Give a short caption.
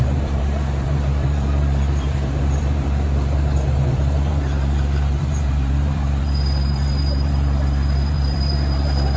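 Ride-on miniature park train running along its track, its locomotive giving a steady low drone with the rumble of the cars on the rails.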